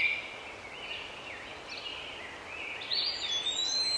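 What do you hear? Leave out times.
Songbirds chirping: a run of quick whistled notes, each sweeping up and down in pitch, over a faint outdoor hiss.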